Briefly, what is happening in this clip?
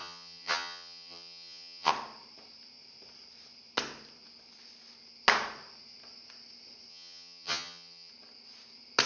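Sharp knocks on a granite counter as parotta dough is rolled out and stretched.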